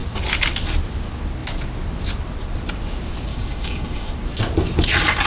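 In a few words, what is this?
tape rustling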